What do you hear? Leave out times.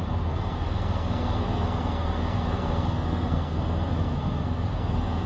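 Single-engine light airplane's engine and propeller droning steadily in flight, heard inside the cockpit as a loud, even, low hum.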